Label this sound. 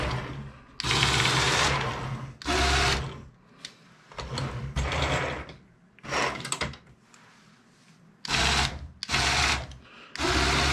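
toy train motor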